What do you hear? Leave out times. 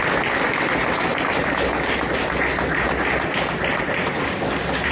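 A group of people clapping their hands in applause.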